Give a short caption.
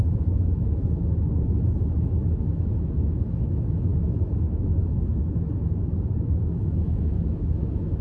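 Steady low rumble of a car driving, engine and tyre noise heard inside the cabin, with a few faint clicks.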